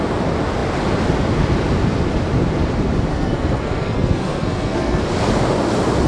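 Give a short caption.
Ocean surf breaking at the beach, with wind on the microphone.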